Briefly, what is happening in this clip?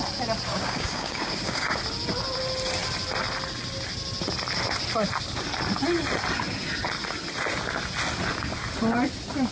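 Mostly near silence with a steady faint high-pitched hum, and scattered light footsteps and rustles on dry grass from a person walking a leashed dog, with faint voices now and then.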